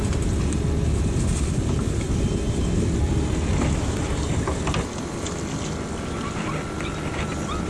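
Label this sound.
outboard motor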